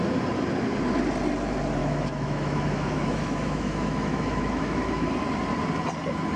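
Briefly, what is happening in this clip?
Battered bananas deep-frying in a large wok of oil.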